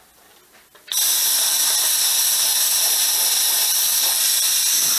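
Airbrush spraying paint: a steady hiss of air that starts suddenly about a second in and stops sharply.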